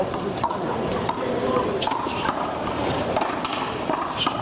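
A small rubber handball being slapped by bare hands and smacking off a concrete wall and court floor during a one-wall handball rally: a string of sharp, irregular whacks, several each second.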